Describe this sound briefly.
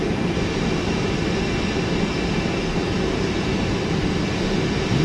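Steady drone of a Boeing 747 heard from its cockpit while taxiing: engines at low thrust mixed with air and fan noise.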